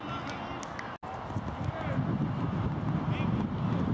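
Indistinct players' voices calling and shouting across a rugby pitch, over a steady low rumble that grows heavier in the second half. The sound drops out for an instant just over a second in.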